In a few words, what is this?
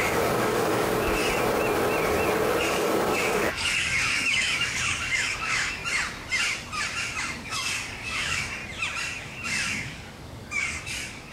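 birds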